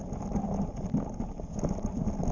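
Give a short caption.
Mountain bike descending a rough dirt trail, heard from a camera mounted on the bike: continuous clattering and rattling of the chain and frame as it bounces over roots and rocks, with the rumble of tyres on the ground.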